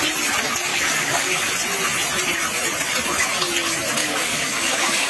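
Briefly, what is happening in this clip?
Water falling in thin streams from a bamboo wishing well's frame and splashing into the pool below: a continuous, even rushing.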